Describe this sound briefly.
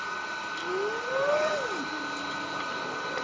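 Light clicks and clinks of small steel nuts, spacers and a bolt being handled with pliers in plastic trays.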